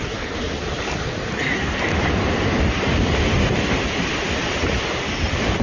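Strong gusty wind rushing across the microphone with a low buffeting rumble, building slightly toward the end.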